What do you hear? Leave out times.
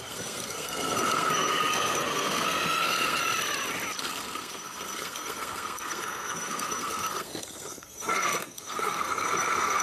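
The electric motor and geared drivetrain of a radio-controlled rock crawler whine, the pitch wavering as the throttle comes and goes. Its tyres crunch through snow and crusted ice, with scattered sharp knocks.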